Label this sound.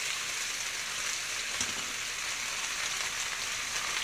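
aluminium foil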